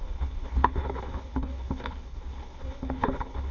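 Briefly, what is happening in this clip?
Inline skate wheels rolling, a steady low rumble.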